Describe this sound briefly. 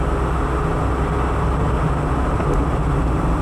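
Car engine and tyre noise heard inside the cabin as the car pulls away from a stop and drives on at about 30 km/h.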